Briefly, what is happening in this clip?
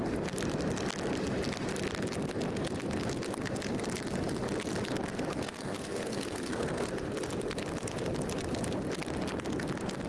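Steady wind rush over the microphone of a 2007 Triumph Sprint ST 1050 inline-triple motorcycle cruising at a constant speed on a wet road, with engine and road noise beneath it.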